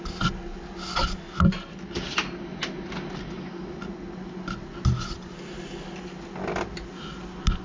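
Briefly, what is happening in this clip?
Hard plastic RC car body and chassis being handled and set down on a work table: scattered rubbing and clicking with a handful of sharp knocks, over a steady low hum.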